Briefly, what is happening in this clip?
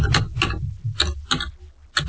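Computer keyboard typing.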